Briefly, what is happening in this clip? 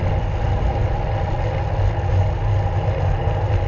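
Steady wind rumble and road noise on a handlebar-mounted action camera while riding a road bike, loud and unbroken, heaviest in the low end.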